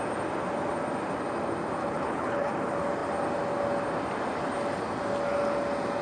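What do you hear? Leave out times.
Jet engines of a Boeing 787 landing and rolling out on the runway.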